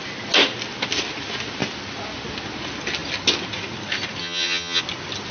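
Scattered light metallic clinks and knocks of car parts and hand tools being handled. The sharpest clink comes about half a second in, followed by fainter ones at irregular intervals.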